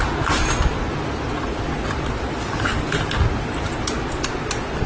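Sharp plastic clicks and taps as a RAM stick is pressed into a desktop motherboard's memory slot: two loud clicks about two and a half seconds apart, then a few lighter ones near the end.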